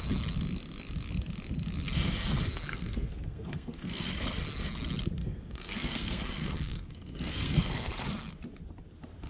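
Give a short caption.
Spinning reel being cranked, its gears and bail ticking as line is wound in, in stretches broken by short pauses, over a low rumble.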